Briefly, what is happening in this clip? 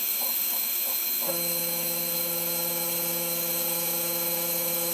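Homemade CNC mill running, its spindle motor whining steadily as the bit mills a copper-clad FR-4 circuit board.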